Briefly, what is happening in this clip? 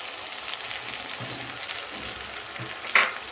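Freshly added wet spice paste sizzling in hot mustard oil with fried onions in an aluminium kadai: a steady frying hiss.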